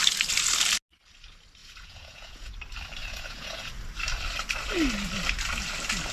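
Water from a pipe spout running and splashing into a metal pot as it is rinsed, cut off abruptly about half a second in. Then a quieter outdoor background, with a short call falling in pitch a little after four and a half seconds in.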